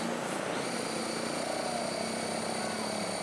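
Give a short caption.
Heavy diesel trucks labouring up a steep grade, a steady, loud engine noise with a constant high whine.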